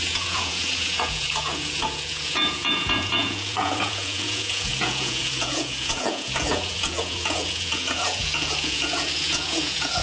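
Metal spatula stirring and scraping greens with chana dal in an aluminium kadai as they sizzle, with a quick run of metal-on-metal clinks about two and a half seconds in.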